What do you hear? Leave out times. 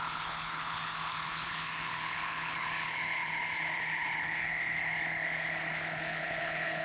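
MC2036B automatic form-tool wood lathe turning a baseball bat from a square wooden blank. The motor hums steadily while the form knife shaves the spinning wood in a loud continuous cut, with faint tones in it that slowly drift up and down.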